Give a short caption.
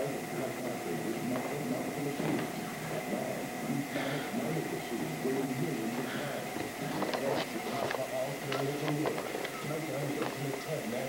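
Indistinct speech from a television programme playing in the room, over a faint steady high whine.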